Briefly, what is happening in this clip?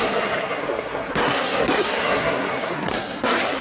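Pangu Fireworks 'Hong Kong' multi-shot consumer fireworks cake firing, with sharp shots and pops in rapid, irregular succession over a continuous hiss.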